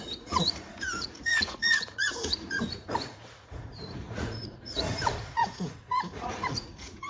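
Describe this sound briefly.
Dog whining and yelping: many short, high, squeaky cries one after another.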